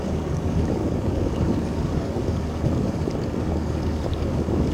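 Boat's outboard motor running steadily at low speed, a low hum under wind buffeting on the microphone.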